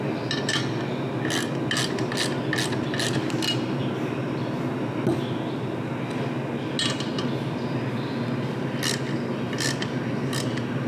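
Ratchet wrench clicking in short groups of strokes while tightening the handlebar clamp nuts on a minibike fork, with one sharper metal click about five seconds in, over a steady low hum.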